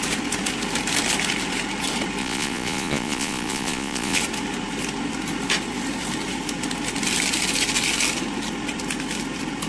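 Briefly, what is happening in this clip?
A steady kitchen fan hum with scattered clicks and clinks of cookware.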